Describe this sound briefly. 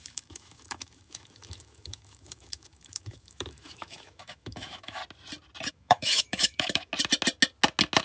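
Whisk clicking and scraping against a plastic mixing container as flour is stirred into a wet banana batter, in quick irregular strokes.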